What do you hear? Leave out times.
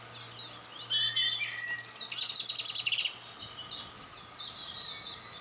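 Songbirds singing.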